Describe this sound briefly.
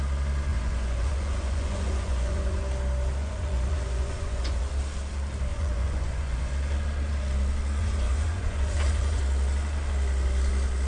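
Hitachi hydraulic excavator's diesel engine running steadily, a low hum whose tone shifts now and then as the hydraulics take load while the arm digs and swings, with a fainter whine coming and going.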